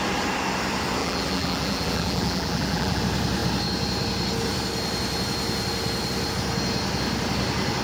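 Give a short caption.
A 2014 Cummins ISX15 15-litre inline-six diesel engine running steadily on a test stand, with a faint high whine over the diesel note. It is a used engine on its test run, which the seller says runs excellent.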